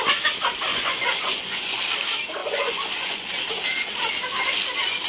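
Caged hens clucking, in short scattered calls.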